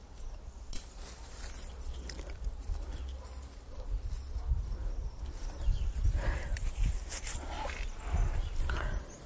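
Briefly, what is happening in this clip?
Bonsai scissors snipping twigs and shoots of a Japanese maple bonsai.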